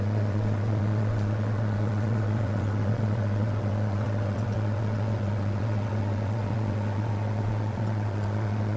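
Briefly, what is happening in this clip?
A steady low machine hum that holds constant throughout.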